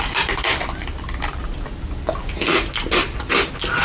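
Biting into and chewing a very thin, brittle senbei rice cracker: a cluster of crisp crunches in the first second, then softer chewing crunches.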